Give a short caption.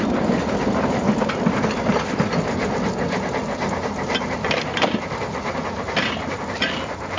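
Narrow-gauge steam train rolling past and away, its wheels clicking over the rail joints as the sound slowly fades.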